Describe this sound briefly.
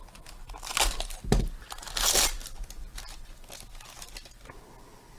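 A jumbo trading-card pack's foil wrapper is torn open by hand.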